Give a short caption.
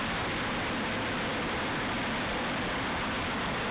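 Cabin noise of a Ford Focus driving along, picked up by a dashcam: a loud, even rush of road noise with a low engine hum underneath that shifts in pitch now and then.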